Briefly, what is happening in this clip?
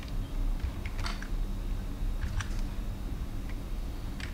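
Computer keyboard keystrokes: scattered, irregular taps while lines of code are edited and deleted, over a low steady hum.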